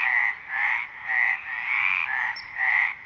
Saint-Clément-des-Baleines, France - Midnight in St Clément